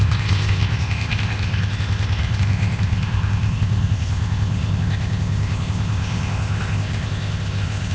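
Sonalika DI 22 4x4 mini tractor's diesel engine running steadily with a low, even hum.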